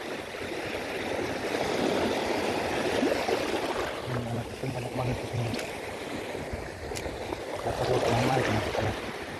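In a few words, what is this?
waves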